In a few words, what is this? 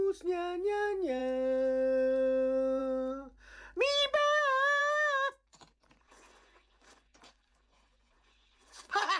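man's voice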